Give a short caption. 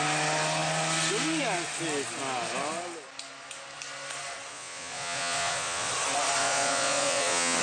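Trabant P60 rally car's two-cylinder two-stroke engine running hard at high revs on several passes.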